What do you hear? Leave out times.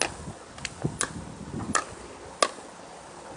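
Pickleball rally.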